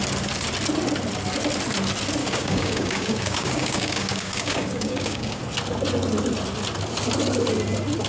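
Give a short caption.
A flock of Pakistani high-flying (parwazi) pigeons cooing in their loft, low repeated coos rising and falling, with a few sharp clicks among them.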